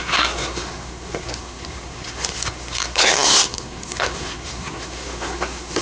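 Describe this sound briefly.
Zipper of a plush toy sheep's removable fleece coat being worked open, with rustling of the plush fabric under the hands. Scattered short rasps and rustles.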